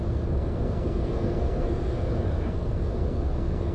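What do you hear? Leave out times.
Steady drone of a car ferry's engines heard from the open deck.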